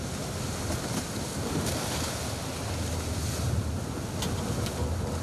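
Wind blowing across the microphone over the sea's waves, with a steady low rumble underneath and a few sharp clicks in the second half.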